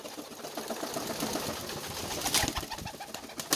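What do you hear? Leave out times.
Reversewing Pouter pigeons cooing softly.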